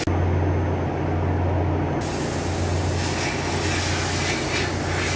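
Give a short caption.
Steady drone of ship's engine-room machinery.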